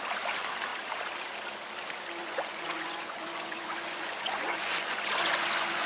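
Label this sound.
waves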